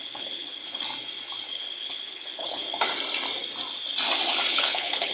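Curry broth with potatoes and chicken bubbling at a boil in a metal pot, a steady hiss with crackling bubbles that grow louder about two and a half seconds in.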